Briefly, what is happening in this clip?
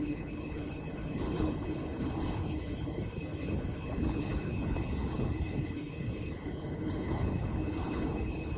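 Freight train of autorack cars rolling through a grade crossing: a steady rumble of steel wheels on rail, with repeated clacks as the trucks pass over rail joints. Steady high tones ring over it throughout, fitting the crossing's warning bell sounding while the signals flash.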